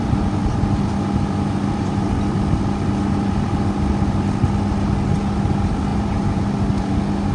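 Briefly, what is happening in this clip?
Carrier 38QCA outdoor air-conditioner condensing unit, about 30 years old, running: a steady hum of the compressor and condenser fan.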